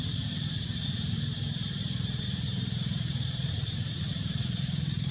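Small engine running steadily with a fast, even throb, holding a constant speed as at idle, over a steady high-pitched hiss.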